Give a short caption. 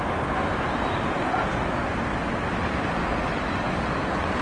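Steady city ambience: a continuous hum of distant traffic from the streets below.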